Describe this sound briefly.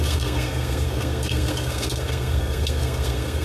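Mice scrabbling and ticking with their claws on a plastic water-bottle trap.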